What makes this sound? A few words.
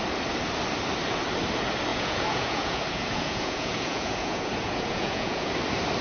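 ocean surf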